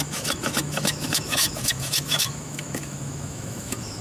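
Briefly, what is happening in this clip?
A knife blade scraping and shaving a strip of bamboo in quick repeated strokes, in runs broken by short pauses. A steady high insect call drones behind it.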